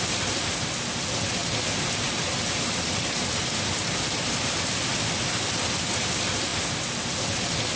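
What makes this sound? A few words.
rain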